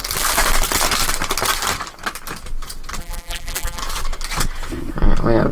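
Foil trading-card pack wrapper being torn open and crinkled, dense for about two seconds. Then softer rustling and scattered clicks as the stack of cards is handled.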